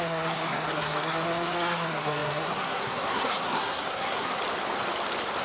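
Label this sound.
river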